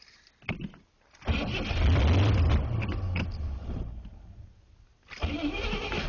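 1977 Oldsmobile Delta 88's carbureted 350 V8 catching on a cold start about a second in and running, then sagging as if about to stall before picking up again near the end. It will start but won't stay running in the deep cold, which the owner puts down to frozen parts.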